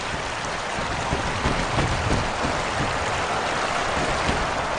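A steady rushing noise with no distinct events, like moving water or air.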